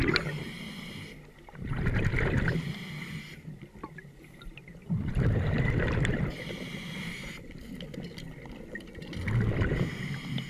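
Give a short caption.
Scuba breathing through a regulator underwater.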